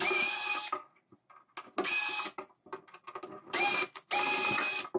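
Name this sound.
electric screwdriver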